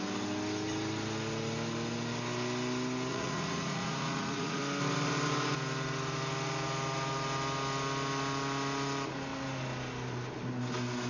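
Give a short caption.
A Chevy LUV race truck's engine heard from inside the cab at racing speed, its revs climbing and falling again and again as it accelerates and lifts, with a noise of wind and tyres underneath.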